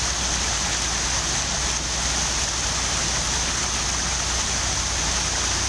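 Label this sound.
golf club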